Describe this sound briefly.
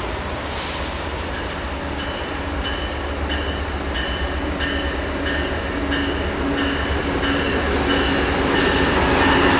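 Shoreline East commuter train approaching and drawing alongside the platform.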